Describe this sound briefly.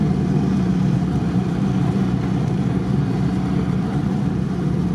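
Modified UAZ off-road vehicle's engine running steadily as it drives along, an even drone with no revving or gear changes.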